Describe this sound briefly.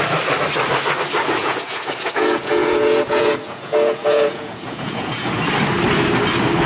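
Steam locomotive No. 643 passing close.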